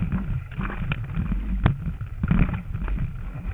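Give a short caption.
Muffled rush of water and wind on a waterproof camera housing riding on a moving kiteboard, choppy, with many small splashes and knocks.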